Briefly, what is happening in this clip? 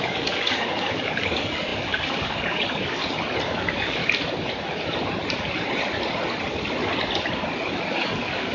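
Rushing floodwater and heavy rain, a steady rush of water noise.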